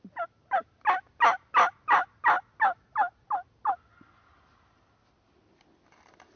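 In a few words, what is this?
turkey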